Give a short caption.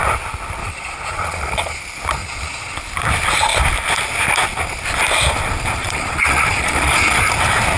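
Snowboard sliding and scraping over packed snow: a continuous rough hiss broken by frequent sharp knocks and bumps.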